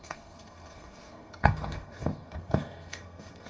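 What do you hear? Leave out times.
Handling noises at a front-loading washing machine as laundry is loaded: clothes rustling, with scattered sharp knocks and clicks against the drum, door and detergent drawer.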